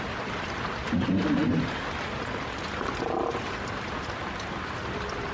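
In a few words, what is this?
horse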